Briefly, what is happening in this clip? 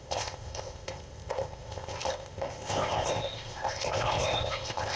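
Gas pressure washer's Honda GCV single-cylinder four-stroke engine being pull-started: a few knocks and clicks of handling and pulls on the cord.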